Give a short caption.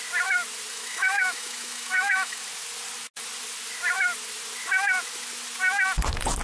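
Quail calling.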